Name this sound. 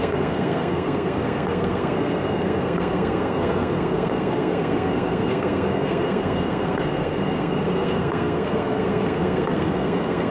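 room tone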